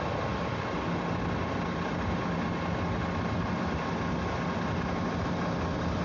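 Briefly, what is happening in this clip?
Road vehicles idling in a queue at lowered level-crossing barriers.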